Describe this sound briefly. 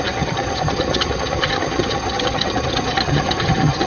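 Underwater ambience picked up by a camera in its housing: a steady hiss thick with irregular small clicks, over a faint steady hum.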